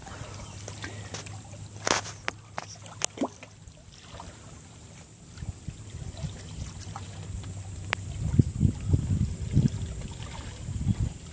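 Wind buffeting the microphone in irregular low gusts that grow stronger in the second half, with a few sharp clicks along the way.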